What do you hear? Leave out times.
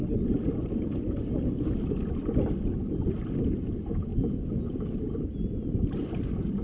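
Steady wind rumbling on the microphone, with water slapping against the hull of a boat on choppy water.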